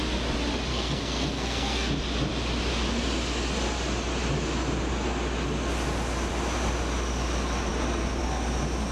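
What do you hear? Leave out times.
Tokaido Shinkansen train moving along the station platform: a loud, steady rumble of wheels and rushing air over a low hum.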